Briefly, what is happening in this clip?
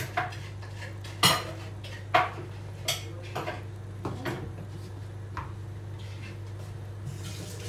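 Chunks of squash tipped off a plate into a stainless steel pot of hot water.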